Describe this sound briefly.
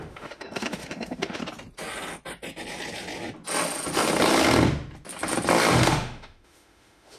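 Metal-on-metal clinks and knocks of tools and fasteners while a new rear strut assembly is bolted to a car's hub and its brake line bracket is reattached.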